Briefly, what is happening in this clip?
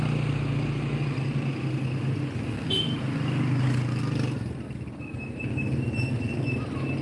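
Street traffic.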